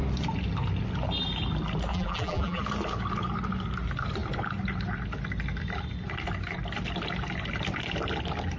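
Orange juice poured in a thin stream into a drinking glass, splashing and frothing as it fills, with a steady patter of small drips and splashes.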